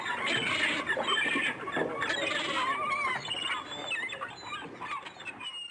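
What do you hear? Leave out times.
A flock of gulls calling, many overlapping squealing cries at once.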